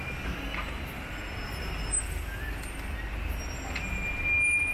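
Busy city-street traffic: a steady low rumble of buses and cars idling and passing. A thin high steady tone sounds briefly at the start and again for about a second near the end.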